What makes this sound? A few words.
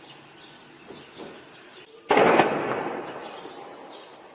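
explosion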